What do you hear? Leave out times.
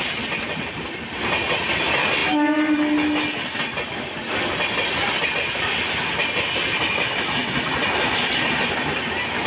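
Indian Railways LHB passenger coaches passing at high speed: a steady rush of wheels on rail with a rapid clickety-clack over the rail joints.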